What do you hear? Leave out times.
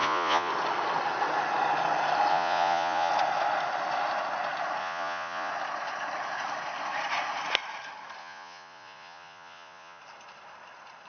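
Tractor and rotary hay tedder at work: a loud, dense mechanical rattle of the spinning tedder and tractor, with a few sharp clicks.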